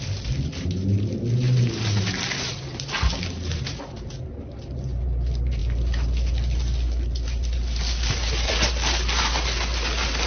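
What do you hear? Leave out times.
Plastic-wrapped sheet of wall decals crinkling and rustling with scattered crackles as it is handled, unrolled and rolled up by hand.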